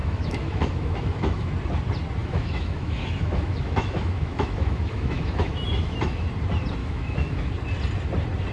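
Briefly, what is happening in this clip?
Passenger coaches rolling past, wheels clacking over the rail joints over a steady low rumble.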